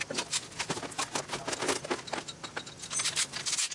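Metal clinking and scraping of tools and bolts working at the main bearing caps of a freshly fitted crankshaft in an engine block, with a fast run of sharp clicks near the end.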